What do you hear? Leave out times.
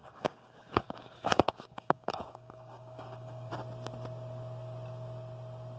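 Handling noise from a phone or camera being grabbed and repositioned on a wooden desk: a run of sharp knocks and bumps.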